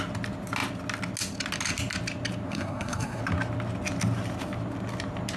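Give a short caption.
Scattered sharp plastic clicks and taps from a Kodak KB-10 35mm point-and-shoot camera being handled while a film cartridge is loaded and its leader pulled across.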